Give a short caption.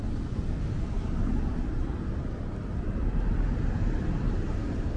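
City street ambience.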